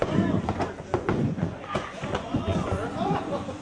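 Several people talking and laughing over one another, with a few sharp clacks of a skateboard striking a wooden ramp, the loudest about two seconds in.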